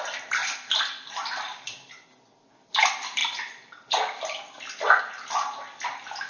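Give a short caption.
Water being splashed and sloshed by hand in a series of irregular splashes, drips and trickles.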